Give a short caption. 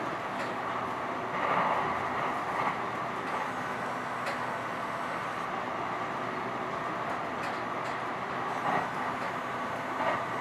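Denver RTD light rail train running along the track, heard from inside the car: a steady running noise with scattered clicks from the wheels.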